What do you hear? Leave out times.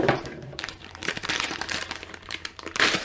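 Clear plastic packaging bag crinkling as it is handled and opened.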